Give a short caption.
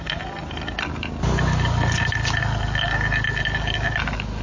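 A marble rolling and clicking through the wavy groove of a wooden HABA marble run slope.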